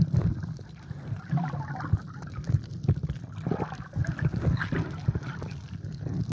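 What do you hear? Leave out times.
Muffled underwater sound from a camera held below the surface while snorkelling: a steady low rumble of water moving against the microphone, with irregular clicks and crackles and a few louder surges.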